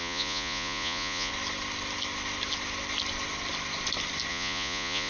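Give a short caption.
Steady hum of an electric pump running, with water bubbling and small splashes from koi crowded in a basin.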